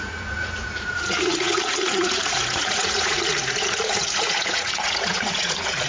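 Water poured in a steady stream from a metal jug into a samovar, splashing around its central chimney as the body fills. The pour starts about a second in.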